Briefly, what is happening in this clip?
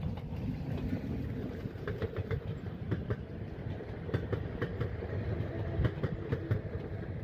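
Narrow-gauge steam train passing.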